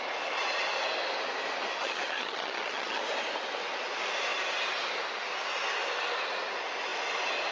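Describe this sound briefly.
Double-stack intermodal well cars rolling past close by.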